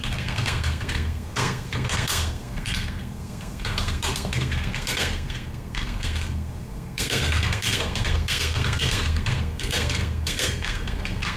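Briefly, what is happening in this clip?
Typing on a computer keyboard.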